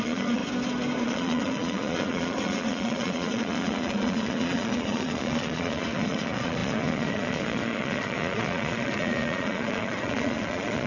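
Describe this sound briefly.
John Deere 8400i self-propelled forage harvester running under load while chopping maize, a steady machine sound with a constant hum.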